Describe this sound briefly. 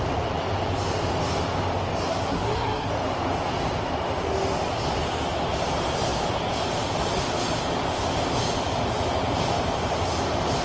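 Running noise of an SMRT CT251 metro train heard from inside the passenger car while it is under way: a steady rumble of wheels on rail and the drive.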